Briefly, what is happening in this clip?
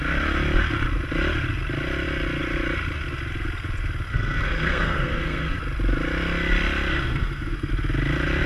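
Honda CRF250X dirt bike's four-stroke single-cylinder engine running at low revs as the bike is ridden slowly over rough ground. The engine note wavers with small throttle changes, and the chassis rattles over the ruts.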